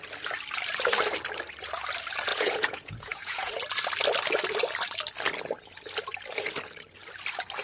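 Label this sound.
water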